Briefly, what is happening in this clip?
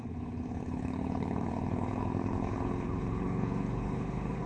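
Touring motorcycle's engine running under the rider, its pitch rising and falling as the throttle is opened and eased through a run of curves.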